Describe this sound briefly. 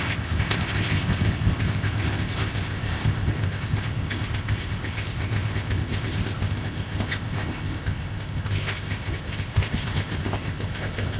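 Freight train of covered hoppers and tank cars rolling past: a steady low rumble of steel wheels on the rails, with scattered clicks and clanks.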